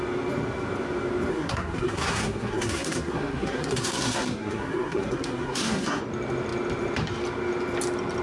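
Kitchen knife cutting through a pan-fried spring roll on a plastic cutting mat: a few crisp, crackling strokes as the blade saws through the toasted wrapper, then a sharp knock about five and a half seconds in as the blade meets the board. A steady fan hum runs underneath.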